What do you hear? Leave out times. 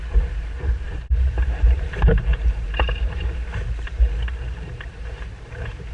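Musto Skiff dinghy sailing upwind: water rushing past the hull and a steady low wind rumble on the boat-mounted microphone. Several sharp thumps and splashes as the hull hits waves.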